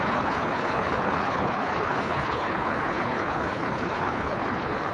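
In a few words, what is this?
waterfall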